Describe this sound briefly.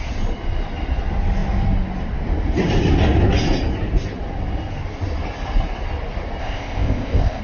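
Freight train of container-laden flat wagons rolling past: a steady rumble of wheels on rail with clacking over the rail joints.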